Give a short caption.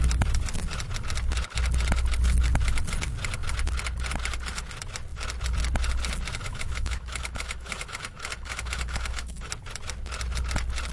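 Rapid, irregular clicking over a low pulsing rumble, both running under the title cards.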